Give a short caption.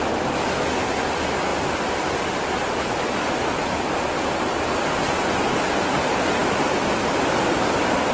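Steady, even rushing noise aboard the coastal ship MS Finnmarken under way, the sound of water and air moving past the ship, with a faint low hum underneath.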